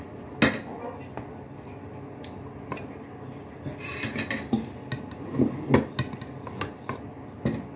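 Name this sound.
cutlery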